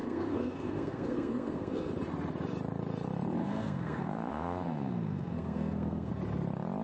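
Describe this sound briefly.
Motorcycle engine running on a trail ride, its pitch rising and falling as the throttle is worked.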